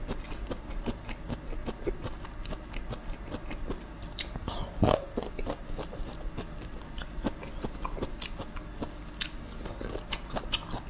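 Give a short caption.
Close-miked eating of pickled bamboo shoots: biting and chewing, a steady run of sharp crunching clicks.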